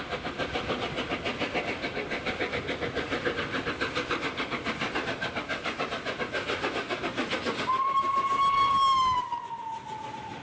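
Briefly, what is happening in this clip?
LNER A3 steam locomotive 60103 Flying Scotsman running through under steam, its regular exhaust beats growing louder as it nears and passes.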